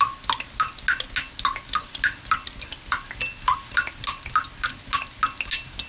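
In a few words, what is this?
water drips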